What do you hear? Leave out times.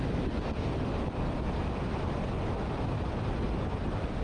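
Steady rush of wind buffeting the microphone of a camera mounted on the roof of a moving vehicle, mixed with the vehicle's road noise.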